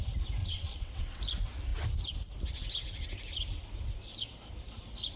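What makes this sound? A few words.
birds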